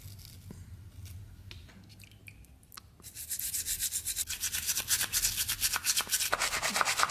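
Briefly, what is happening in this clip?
Toothbrush scrubbing a soapy nickel-plated zinc dagger-handle part with rapid back-and-forth strokes.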